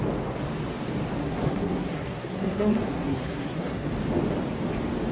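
Distant thunder rumbling on and off over the steady hiss of rain, swelling a few times and loudest near the end.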